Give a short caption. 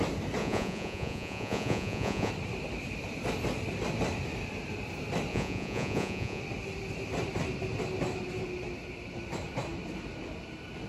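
Tobu 50000-series electric train pulling out of the station along the platform: wheels clattering over the rail joints, with a motor whine that shifts in pitch as the train gathers speed.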